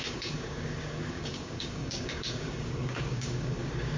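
A few faint, scattered small clicks and taps, about eight across four seconds, over quiet room tone.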